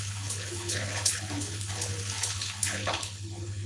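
Ground spices frying in hot mustard oil in a kadhai, with a steady sizzle full of small crackles, while a wooden spatula stirs them through the oil. A steady low hum runs underneath.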